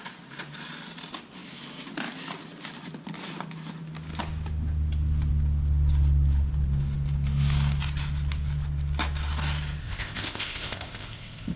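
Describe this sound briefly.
Packing tape being picked and peeled off a polystyrene foam box, a run of crackles, scratches and small clicks.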